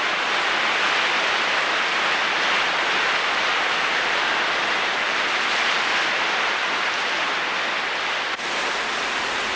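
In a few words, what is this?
river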